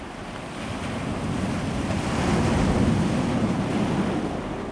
富岡里, Taitung City - rock and the waves
Sound of the waves, Aircraft flying through, The weather is very hot, in the coast near the fishing port
Zoom H2n MS +XY